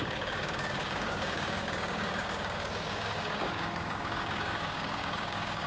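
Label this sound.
tractor engine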